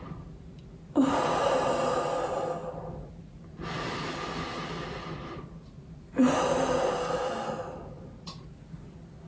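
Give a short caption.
Bubblegum bubble being inflated.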